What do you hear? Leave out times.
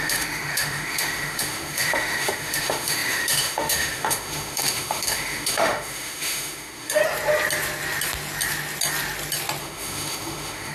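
Metal wire whisk beating a batter of Oreo biscuit powder and milk in a bowl, the wires clicking and scraping against the bowl in quick, irregular taps.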